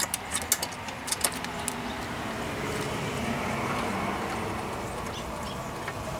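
A socket ratchet clicks a few times in the first second or so, turning a bolt on a lawn-tractor engine's blower housing. Then a steady engine drone swells and fades, like a vehicle going past.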